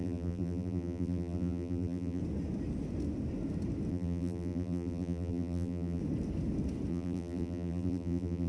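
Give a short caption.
Cabin noise inside a Boeing 737-700 climbing after takeoff: the steady, even rumble of its CFM56 turbofan engines and airflow, heard from a window seat over the wing.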